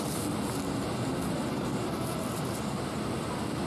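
Steady low rumbling background noise, with a few brief faint hisses.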